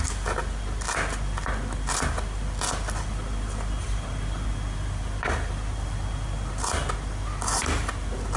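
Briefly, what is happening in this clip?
Knife slicing shallots on a wooden cutting board.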